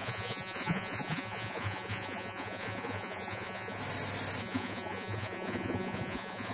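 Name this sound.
frying onions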